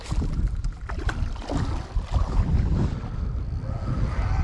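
Wind rumbling on the microphone, with scattered knocks and handling noise and the wash of moving water.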